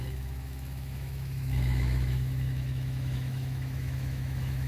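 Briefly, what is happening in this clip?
Heavy construction vehicle's diesel engine running steadily, with a deep hum.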